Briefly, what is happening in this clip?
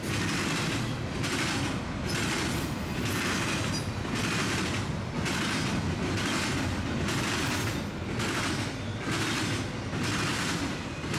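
Double-stack container cars of a CN intermodal freight train rolling past.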